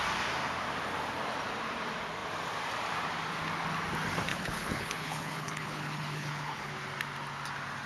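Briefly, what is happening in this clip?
Keys, knocks and handling noise.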